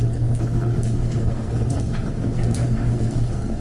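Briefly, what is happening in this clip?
Fire burning, crackling with many short, irregular pops over a steady low hum.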